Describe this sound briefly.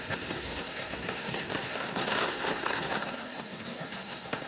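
Battery-powered Plarail Advance toy trains running on plastic track: small electric motors whirring steadily, with scattered clicks from the wheels and track.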